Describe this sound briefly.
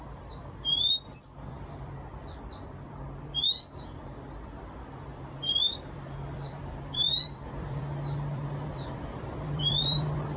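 Caged black-and-white songbird calling.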